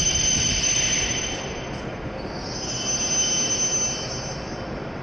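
Hokuriku Shinkansen W7 series train decelerating to a stop, its brakes giving a high-pitched squeal over the rumble of the rolling train. The squeal fades about one and a half seconds in, returns briefly around three seconds, and then dies away as the train comes to rest.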